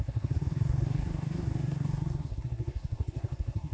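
Motorcycle engine running with a steady rapid pulse, growing louder about half a second in and dropping back about two and a half seconds in.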